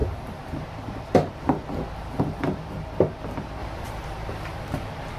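Irregular plastic clicks and knocks from a car's exterior door handle being pulled and worked by a gloved hand, trying to get it to come loose; the sharpest knocks come about a second in and near the end.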